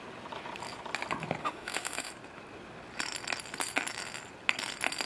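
Plastic baby rattle toy being shaken: quick, irregular small clicks and clinks from about three seconds in, with a few faint clicks before that.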